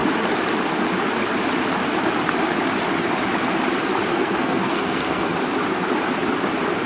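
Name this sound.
stream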